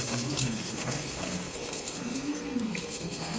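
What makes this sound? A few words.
liquid pouring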